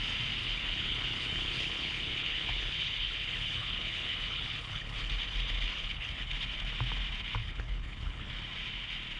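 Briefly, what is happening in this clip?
Dual-sport motorcycle engine running steadily under way, mixed with steady wind and road noise.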